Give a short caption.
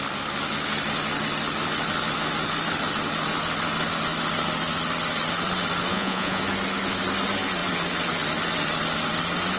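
High-pressure water jet at 500 bar blasting, a loud steady hiss over the constant hum of the jetting pump's engine.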